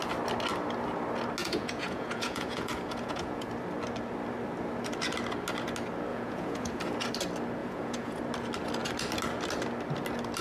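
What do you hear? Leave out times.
Irregular small clicks and taps of plastic and metal parts being handled and snapped into place while a cassette deck's tape transport is reassembled by hand, over a faint steady hum.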